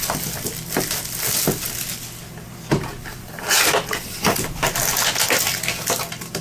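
A cardboard trading-card box and its foil-wrapped pack being handled and opened by hand: scattered soft knocks and short crinkling rustles.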